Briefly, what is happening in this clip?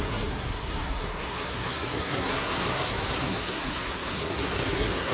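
Small waves washing onto a pebble shore and splashing against rocks, with wind buffeting the microphone as a low rumble.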